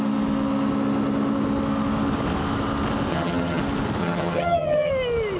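A paramotor's engine and propeller run steadily at climbing power, over rushing noise. About four and a half seconds in, a strong tone glides sharply downward in pitch over about a second.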